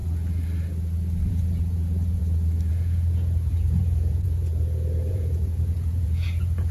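Steady low mechanical rumble with a hum, from an unseen engine or machine, with a few faint light clicks near the end as the antenna wire is handled.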